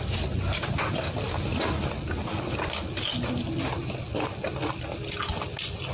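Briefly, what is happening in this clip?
Close-miked eating sounds: wet chewing and lip smacking with many irregular sharp clicks, along with fingers squishing rice into shahi paneer curry on a steel plate.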